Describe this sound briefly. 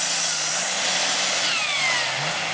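1964 Allis-Chalmers D21 pulling tractor's engine running loud at full power as it pulls the sled.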